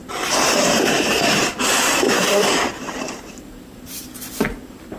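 Paper cups sliding and scraping across a countertop as they are shuffled: a hissing scrape lasting about two and a half seconds with a few light knocks. It is followed by a couple of faint taps about four and a half seconds in.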